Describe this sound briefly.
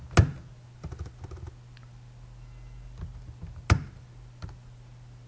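Typing on a computer keyboard.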